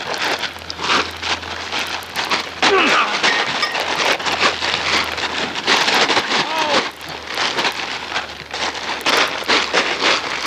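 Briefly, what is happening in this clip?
A plastic tarp crinkling and rustling under scuffling bodies, with many short crackles throughout and shouting voices now and then.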